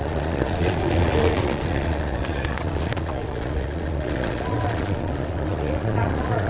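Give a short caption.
Bus interior: the bus's engine and running gear give a steady low hum throughout, with faint voices of other passengers in the background.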